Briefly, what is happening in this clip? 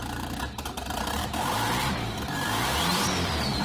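Volvo 945's turbocharged four-cylinder engine run with no downpipe, so the exhaust dumps straight out of the turbo.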